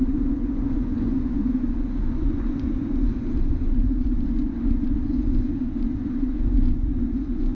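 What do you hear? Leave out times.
Steady rumble of wind and tyre noise on a camera riding along a paved bike lane by bicycle, with a few faint clicks.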